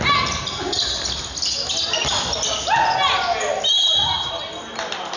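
Basketball game in a large gym: sneakers squeaking in short chirps on the wooden court, the ball bouncing, and players' voices, all echoing in the hall.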